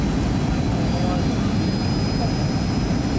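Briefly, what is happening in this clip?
Steady cabin roar of a Boeing 757-200 descending on approach, heard from inside the cabin beside the wing, with the thin high whine of its Rolls-Royce RB211 turbofan engine drifting slightly in pitch over the low rumble.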